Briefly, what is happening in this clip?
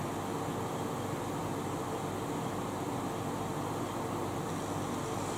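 Steady hiss of an electric fan running, with a faint steady hum under it.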